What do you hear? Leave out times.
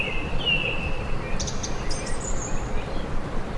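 Garden songbirds singing and calling: series of short repeated chirps and quick downward-sweeping notes.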